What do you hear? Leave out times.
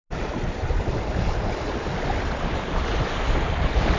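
Wind buffeting the microphone over water washing along the hull of a small plastic kayak moving down a river.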